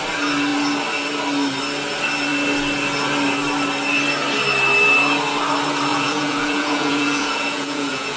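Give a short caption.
Upright vacuum cleaner running steadily while being pushed over wall-to-wall carpet, pulling up dry soil: a constant motor hum over the rush of air.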